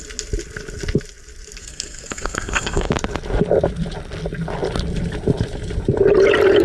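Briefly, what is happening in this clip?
Water heard through an underwater camera: scattered clicks and knocks over a faint hum.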